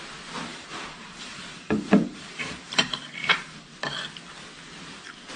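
A glass knocks down onto a wooden table about two seconds in, then a metal fork clicks and scrapes against a plate several times while scooping scrambled eggs.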